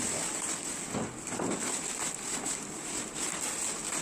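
Crinkling and rustling of cellophane and metallic foil gift wrap being handled and shaken, a run of irregular crackles.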